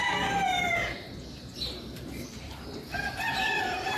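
Rooster crowing twice, about three seconds apart, each crow a drawn-out call of just over a second that sags in pitch at the end.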